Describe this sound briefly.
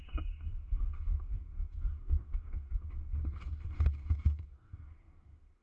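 Action camera on an airsoft player being jostled while moving: heavy low rumble of handling and footfalls, with many sharp clicks and cracks of airsoft guns firing and gear knocking.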